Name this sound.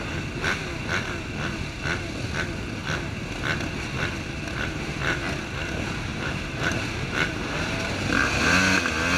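dirt bike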